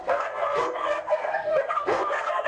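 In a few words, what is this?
dog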